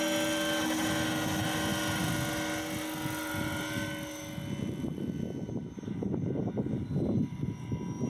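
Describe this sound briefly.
Electric motor and propeller of a radio-controlled model Cessna buzzing as it flies.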